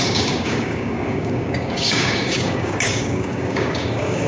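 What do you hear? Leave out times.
A dozen or so sharp metal knocks and scrapes at irregular intervals: a steel spatula working on a flat iron dosa griddle and a steel plate being handled, over steady background noise.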